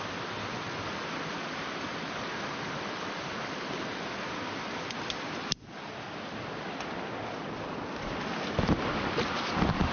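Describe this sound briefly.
Steady rush of flowing river water.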